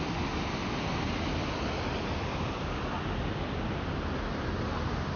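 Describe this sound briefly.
Steady rushing of water spilling over a small concrete weir into the pool below.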